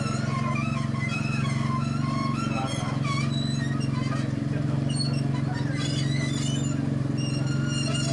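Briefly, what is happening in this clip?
Open-air cricket ground ambience: a steady low hum under distant voices and scattered short high chirps.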